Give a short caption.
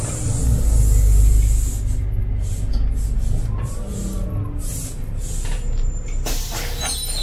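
Inside a city bus: the diesel engine's steady low rumble.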